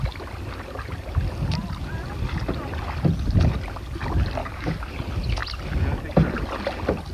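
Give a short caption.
Canoe paddling: a paddle dipping and pulling through the water in irregular strokes, with short splashes and knocks, over a low rumble of wind on the microphone.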